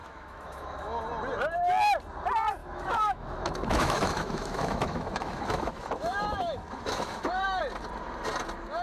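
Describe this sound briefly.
A mining haul truck crushing the cab of a small vehicle.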